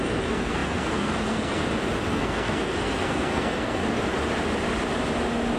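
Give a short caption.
A JNR DD51 diesel locomotive running through the station at speed, hauling a Kumoya 145 and unpowered 413-series cars.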